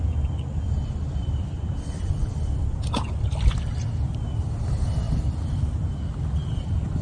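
A released bluegill hitting the water at a shallow pond edge: a brief splash about two and a half seconds in, over a steady low rumble.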